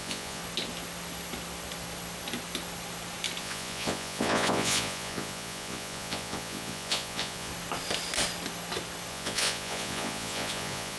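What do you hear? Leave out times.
Scattered clicks, taps and light rattles of hand tools and a plastic plug being handled while an electrical plug is fitted onto a cord.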